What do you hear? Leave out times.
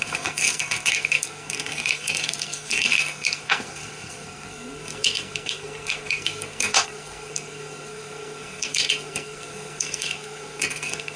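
Irregular clicking and clattering of a stack of plastic bottle caps on a wooden board, a homemade food puzzle toy, as a kitten paws at it to get at the kibble. The clicks come in busy runs with a couple of short lulls.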